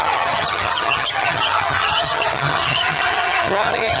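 Basketball being dribbled on a hardwood court, with repeated short knocks of the ball, among sneakers squeaking and arena crowd noise.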